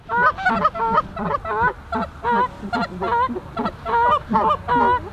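Canada geese honking and clucking in a rapid run of short, sharp calls, about three or four a second, with some calls overlapping.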